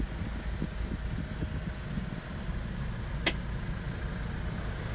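Hyundai Porter II's D4CB 2.5-litre four-cylinder diesel idling steadily, heard from inside the cab with the air-conditioning running. A single sharp click about three and a half seconds in.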